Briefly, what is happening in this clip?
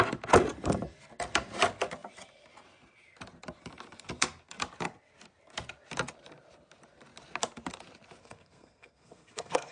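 Clear plastic packaging crinkling and crackling in quick irregular clicks as hands work an action figure out of its plastic tray and bag.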